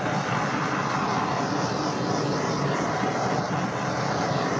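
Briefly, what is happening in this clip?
Steady whoosh of a handheld blower's fan and air stream played over a wet acrylic pour painting.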